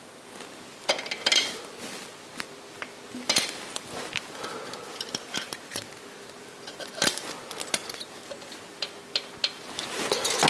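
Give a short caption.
Scattered light metallic clicks and clinks of a small spanner and a feeler gauge on the rocker's tappet adjuster and lock nut while the valve clearance of a Triumph Tiger T100 is being set.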